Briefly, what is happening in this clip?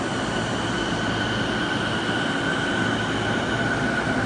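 Toei subway train pulling out of an underground station.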